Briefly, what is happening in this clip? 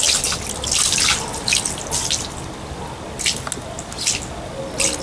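Water sloshing and splashing in a tub as feet in knee-high wedge boots shift about in it, with irregular small splashes and drips.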